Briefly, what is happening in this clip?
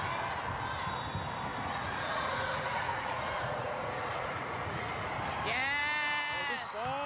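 Busy volleyball-tournament hall din: many voices echoing together, with scattered thuds of balls being hit.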